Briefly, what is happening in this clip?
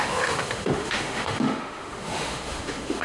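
A metal-framed glass front door being unlocked and opened.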